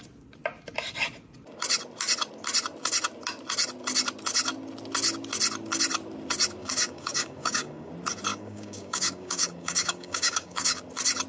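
Kitchen knife slicing chillies on a wooden chopping board: the blade knocks on the board with each cut, a few slow cuts at first, then quick, even knocks about four a second from about one and a half seconds in.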